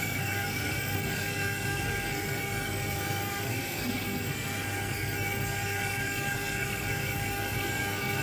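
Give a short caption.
CNC router spindle motor running steadily with a fine engraving bit carving a relief into wood, giving a constant whine of several tones over the cutting noise.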